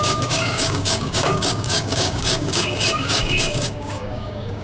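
Raw peeled potato rasped back and forth on a stainless steel box grater, a rapid scraping rhythm of about four or five strokes a second. Two louder knocks, at the start and about one and a half seconds in, are the grater striking the steel bowl.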